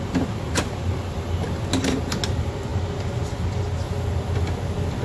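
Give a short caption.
Plastic clicks and handling knocks from a split-core current transformer sensor being fitted around a wire in a breaker panel.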